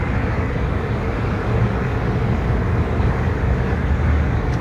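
Steady low outdoor rumble and hiss, with no distinct events.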